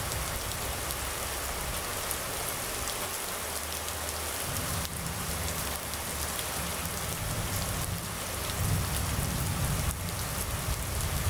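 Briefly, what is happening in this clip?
Steady rain falling.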